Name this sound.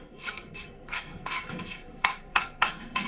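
utensil on dish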